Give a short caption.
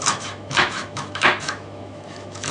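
Kitchen knife chopping onion on a wooden cutting board.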